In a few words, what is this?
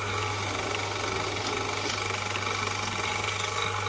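power tool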